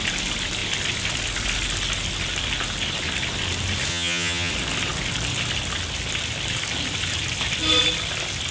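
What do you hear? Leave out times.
Chicken thighs deep-frying in hot oil in a wok: a steady crackling sizzle of the bubbling oil.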